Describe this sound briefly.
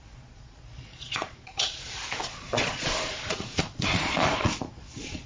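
Scattered handling noises: soft rustles of paper and light clicks and knocks as things are picked up and the phone is moved.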